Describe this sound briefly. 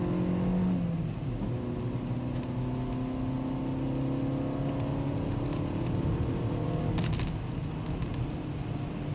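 Seat Ibiza SC's engine heard from inside the cabin while driving.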